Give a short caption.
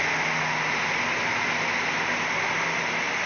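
Diesel engine of a double-decker coach running as the coach pulls away from its bay, over steady traffic noise.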